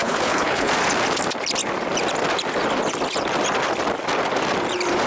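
Wind buffeting a helmet-mounted camera's microphone in a steady rushing noise, with many small clicks and knocks throughout.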